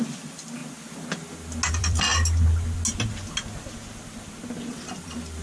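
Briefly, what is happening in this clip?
Metal utensils clinking and scraping against a baking dish and plates as food is served.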